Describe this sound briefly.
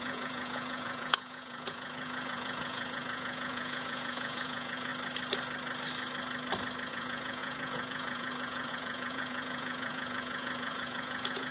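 Safari jeep engine idling with a steady hum.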